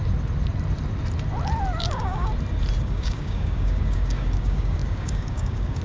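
Kittens eating raw minced meat and dry kibble from a plate: many small wet chewing and smacking clicks over a steady low rumble. About one and a half seconds in, one kitten gives a short wavering call that rises and falls in pitch.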